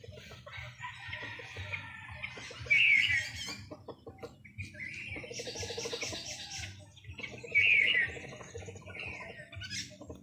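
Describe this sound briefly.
Chickens calling and clucking again and again.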